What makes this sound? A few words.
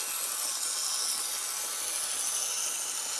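power tool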